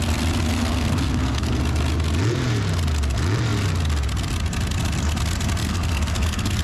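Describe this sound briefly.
Pulling tractor engine running steadily and loudly.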